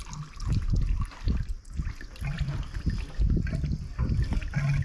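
Engine oil gurgling and trickling out of a Rotax aircraft engine into a bucket as the engine is burped, pushing the last of the oil out in an uneven run of low gurgling gulps.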